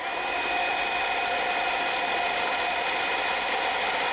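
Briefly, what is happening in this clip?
Cordless drill drilling a pilot hole through a metal rack mounting plate.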